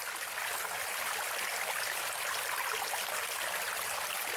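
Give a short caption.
Steady trickling of running water, like a small stream, with no pauses or changes.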